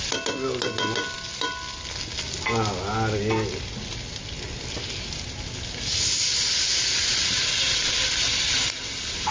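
A metal spatula strikes the rim of a karahi several times with sharp ringing knocks. Then liquid is poured into the hot, fried-down curry base and sizzles loudly for about three seconds before cutting off. This marks the end of the masala sauté, as the gravy is added.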